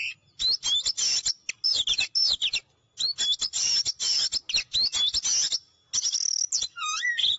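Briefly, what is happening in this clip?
Oriental magpie-robin (kacer) singing loudly and persistently.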